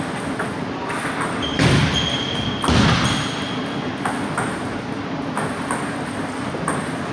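Table tennis in a hall: light clicks of the celluloid ball, with two louder thuds about two and three seconds in and a thin high ringing tone between them.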